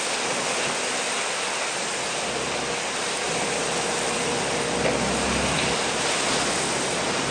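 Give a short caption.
Heavy hurricane rain and wind rushing steadily.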